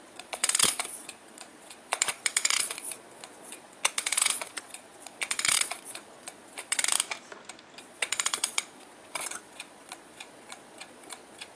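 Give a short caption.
Mechanical wind-up alarm clock ticking steadily.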